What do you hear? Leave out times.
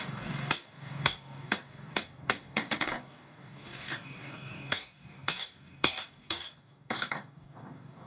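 Hand hammer striking a long steel knife blade held in tongs on an anvil.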